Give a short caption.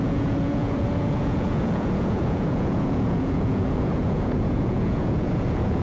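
Sport motorcycle cruising on the highway: a steady engine drone whose pitch shifts slowly, under a loud, even rush of wind noise.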